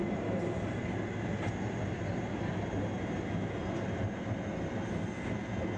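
Tram running on its rails, heard from inside the car: a steady rumble of wheels and running gear with a faint high whine.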